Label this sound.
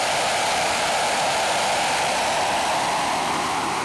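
jet engine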